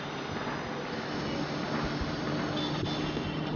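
Distant jet engines of an Airbus A320-family airliner on the runway at the start of its takeoff: a steady rumble with a low, even hum. There is one sharp knock about two and a half seconds in.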